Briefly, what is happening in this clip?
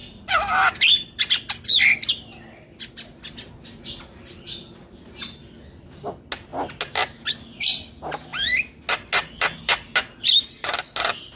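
Javan myna singing in full voice: a fast, varied run of whistles, harsh squawks and rapid clicking notes.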